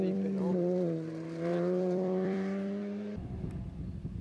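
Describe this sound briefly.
Peugeot 106 rally car's four-cylinder engine revving hard on a stage, its pitch dropping and climbing again and again as the driver lifts, brakes and changes gear.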